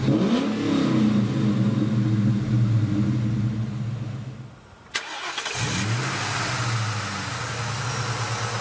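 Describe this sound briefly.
A 2003 Ford Mustang Mach 1's 4.6-litre DOHC V8 running at idle, blipped several times. Each blip is a quick rise and fall in pitch, and they come in clusters.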